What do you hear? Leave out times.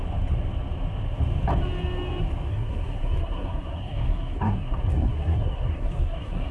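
Passenger train carriage running along the track, heard from inside.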